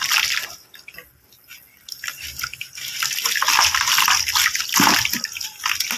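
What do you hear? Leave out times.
Hands squeezing and crumbling wet balls of brick dirt in a tub of muddy water.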